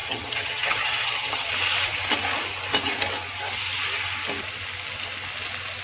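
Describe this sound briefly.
Pork and fermented bamboo shoot sizzling in a wok with a little water added for gravy. A slotted metal spatula scrapes and taps against the pan as the food is stirred.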